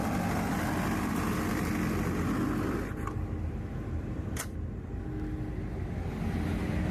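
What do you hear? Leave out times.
Kohler 80ROZS generator set's water-cooled Deutz diesel engine running steadily at its governed 1500 rpm.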